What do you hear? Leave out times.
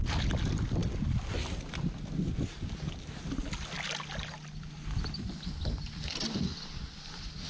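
An alligator gar splashing at the surface as it is pulled to the side of an aluminum jon boat. Scattered knocks and thumps against the hull follow as the fish is lifted aboard.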